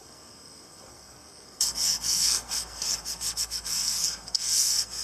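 Primed wooden balusters being hand-sanded with a sanding block: quick scratchy back-and-forth strokes that start suddenly about two seconds in. The sanding smooths grain raised by the primer.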